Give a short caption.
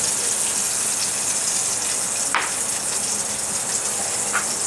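Slice of foie gras searing in a small nonstick frying pan, a steady high sizzle as its fat renders out.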